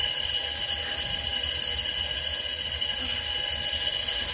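Steady rush of compressed air from a leak-down tester pressurising cylinder three of a VW BWA turbocharged engine, the air escaping past the piston. This is heavy blow-by, about 50% leakage, which the mechanic puts down to broken ring lands.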